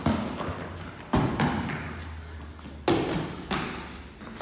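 Dull thuds of boxing-glove blows in a punching drill, about six in under five seconds at an uneven pace, each dying away quickly.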